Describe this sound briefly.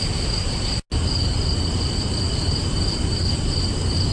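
Crickets chirping in a faint, steady, high-pitched pulsing chorus.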